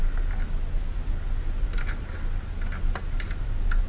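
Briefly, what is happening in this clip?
A dozen or so sharp, irregular clicks and taps of a hand handling the panel and window edge of a plastic hunting blind, over a steady low rumble of wind on the microphone.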